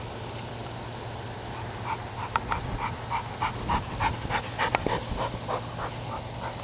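A dog playing makes a rapid run of short, high-pitched vocal sounds, about three a second, starting about one and a half seconds in and tailing off near the end, with a few sharp clicks among them.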